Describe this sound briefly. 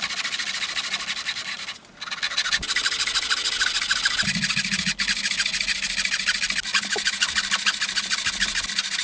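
A metal-framed hand saw cutting into a block of timber held in a vise: a steady rasp of back-and-forth strokes.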